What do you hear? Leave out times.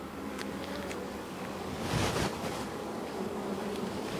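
Steady hum of a honeybee colony from a comb frame crowded with bees held up out of the hive.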